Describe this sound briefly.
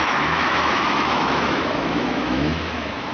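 Car engines running as cars pull away one after another, their revs rising as they accelerate.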